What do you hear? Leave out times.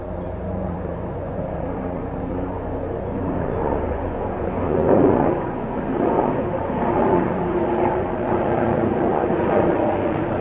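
AgustaWestland AW169 twin-turboshaft helicopter flying low overhead.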